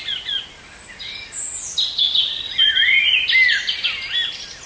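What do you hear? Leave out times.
Several birds chirping and calling in overlapping bouts of quick, high notes, with short lulls between bouts.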